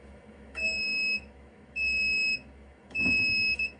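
MPress heat press timer beeping three times, each a steady high-pitched beep of about half a second, signalling that the 30-second press cycle is done. A low knock comes with the third beep as the press is opened.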